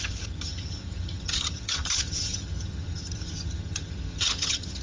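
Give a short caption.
Martha Stewart Punch Around the Page plastic paper punch clacking and crunching as it is pressed through vellum and paper, in several short clusters of clicks with pauses between.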